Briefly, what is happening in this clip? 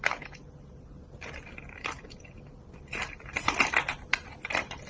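Light plastic clicking and rattling of balls knocking around inside a plastic track cat toy as a kitten bats at them.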